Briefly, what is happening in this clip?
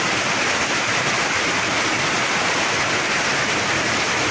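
Heavy rain pouring down steadily on corrugated tin roofs, an even, unbroken hiss.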